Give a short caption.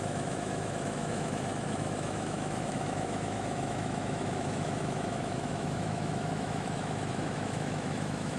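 Antique row-crop tractor on steel wheels, its engine running steadily at low speed as it drives slowly across grass.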